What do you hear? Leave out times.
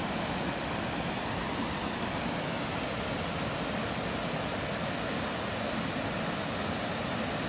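Waterfall pouring over a sandstone ledge into a shallow pool: a steady, even rush of falling water.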